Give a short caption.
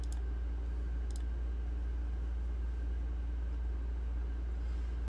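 A retractable pen being clicked, about ten sharp clicks at irregular intervals, over a steady low hum.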